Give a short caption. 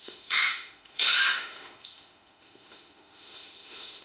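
Metal cutlery clinking and scraping on a ceramic plate while a man eats and chews.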